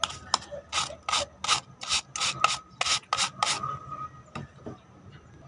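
Stiff plastic scrub-brush bristles raking across the pleated paper cartridge filter of a Deerma DX700 handheld vacuum, brushing the dust out of it. Short, brisk rasping strokes come about three to four a second and stop about three and a half seconds in.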